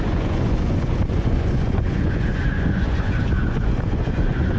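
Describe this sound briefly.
Sodikart SR4 kart's 390cc single-cylinder four-stroke engine running at racing speed, the revs rising and falling.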